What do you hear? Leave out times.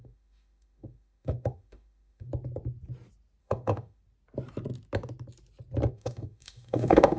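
Hard bars of soap knocking dully against one another and against a heap of bars as they are picked up, handled and set down. The knocks come in quick clusters.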